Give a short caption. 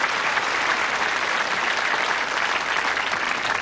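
Studio audience applauding.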